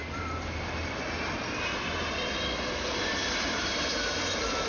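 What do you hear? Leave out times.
Twin turbofan engines of an Airbus A330 airliner passing close on final approach to land.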